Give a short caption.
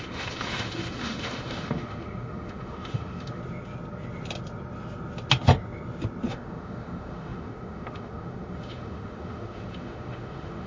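Food prep sounds: a ramen seasoning packet crinkling and a noodle block being handled in a bowl.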